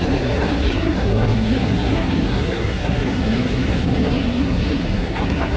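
Outdoor background of people's voices around a busy open plaza over a steady low rumble, with a few longer drawn-out tones.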